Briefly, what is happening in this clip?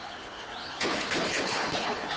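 Gunfire.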